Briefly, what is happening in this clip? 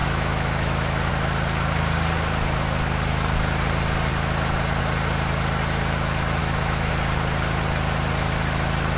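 A heavy construction-machine engine idling steadily with a low, even hum.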